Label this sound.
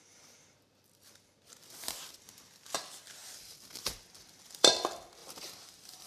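plastic wrap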